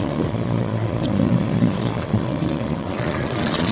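Steady low rumble of a large wok of broth boiling hard on its stove, while broth is scooped out with an aluminium pot and poured back in.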